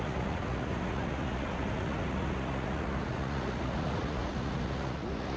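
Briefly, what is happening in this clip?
Steady roar of whitewater rapids as the river pours over and between boulders.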